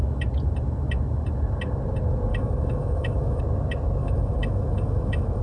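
Car turn-signal indicator clicking steadily in an alternating tick-tock, about three clicks a second, over the low rumble of the car driving, heard inside the cabin.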